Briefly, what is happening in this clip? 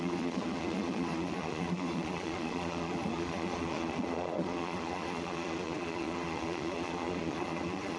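Passenger train running along metre-gauge track, heard from the rear of the last carriage: a steady rumble and rattle of wheels on rails.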